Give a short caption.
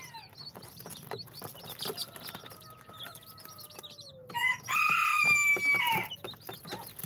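Young chicks calling and moving about, with many short ticks and taps and thin falling calls.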